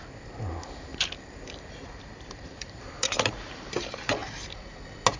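Scattered light clicks and clacks of kitchen handling: mussel shells clicking as they are pried open. From about three seconds in, a utensil knocks a few times against a stainless steel pot.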